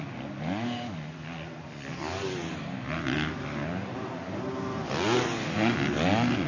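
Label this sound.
motocross bike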